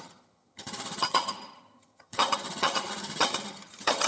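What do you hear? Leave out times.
Seized, rusted wheel bearing being pressed out of the steering knuckle by a hydraulic hub puller.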